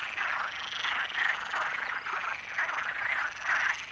Portugal - Frogs at the lake of the Mistérios Negros Trailhead, Biscoitos
Frogs chatting in the lake at the start of the Mistérios Negros walk near Biscoitos.
Recorded on an H2n XY mics.